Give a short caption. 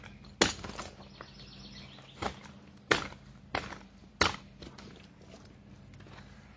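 A tree climber's gear clicking and knocking as he climbs the trunk.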